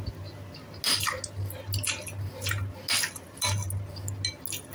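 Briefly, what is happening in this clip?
Someone chewing a mouthful of tofu soup with rice, with a metal spoon clicking against the bowl now and then over a steady low hum.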